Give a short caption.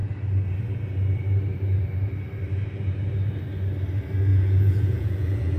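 Double-stack container well cars of a long freight train rolling past, a steady low rumble.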